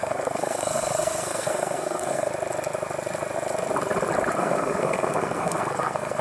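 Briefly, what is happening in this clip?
Scuba regulator breathing underwater, heard over a steady hum.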